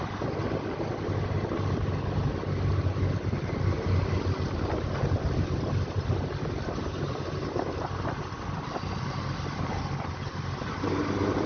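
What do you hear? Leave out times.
MRT Vintage 400 motorcycle engine running under way, with wind noise on the microphone. The engine note steps in pitch a few times.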